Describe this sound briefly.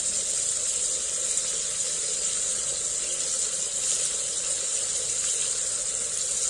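Chopped tomatoes, small onions and garlic sizzling steadily as they fry in sesame oil in a metal pot over a wood fire, with a few light clicks near the two-thirds mark.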